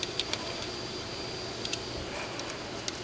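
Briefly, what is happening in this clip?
Small metal elevated screws (standoffs) being turned in by hand on a Cisco 800 series router motherboard: scattered light metallic clicks and ticks at irregular intervals.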